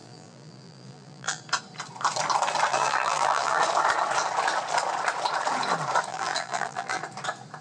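A crowd applauding: a few scattered claps start about one and a half seconds in, swell into full applause, and die away just before the end.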